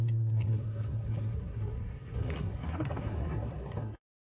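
Steady low drone of a vehicle's engine and tyres heard from inside the cabin while driving. It breaks off abruptly at an edit a little after four seconds in.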